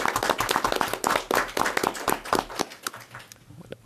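Applause from a small audience: separate hand claps that thin out and die away about three seconds in.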